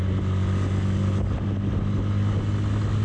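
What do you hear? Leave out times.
A Romet K125 125cc motorcycle engine running while riding. The note drops and climbs again several times as the rider shifts gears.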